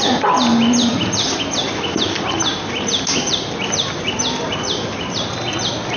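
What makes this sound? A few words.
chirping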